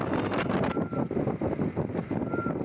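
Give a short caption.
Wind buffeting the microphone at the open window of a moving Mahindra Scorpio, over the steady road and engine noise of the vehicle at speed.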